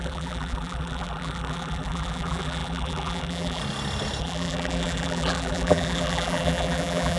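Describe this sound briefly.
Narrow-gauge steam locomotive getting under way and coming closer.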